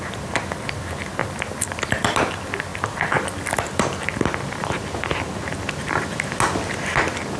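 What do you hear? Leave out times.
A cat chewing dry kibble.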